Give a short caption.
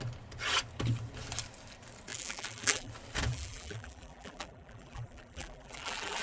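Trading cards and their packaging being handled on a table.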